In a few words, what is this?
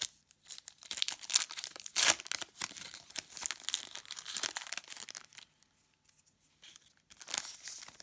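cellophane wrapper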